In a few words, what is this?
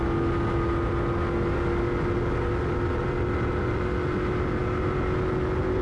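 race truck engine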